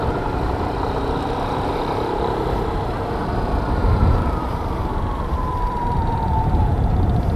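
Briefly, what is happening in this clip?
Yamaha Fazer 250's air-cooled single-cylinder engine idling at a stop.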